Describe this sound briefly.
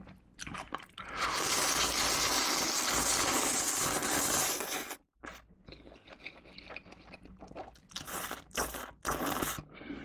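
Close-miked eating of ramen noodles with kimchi: wet chewing and crunching with a few short slurps.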